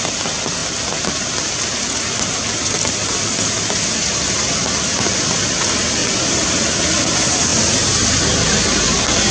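Steady dense hiss of outdoor forest ambience, brightest in the high range, with scattered sharp ticks. A low rumble builds about seven and a half seconds in.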